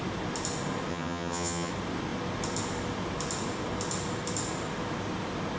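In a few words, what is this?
computer mouse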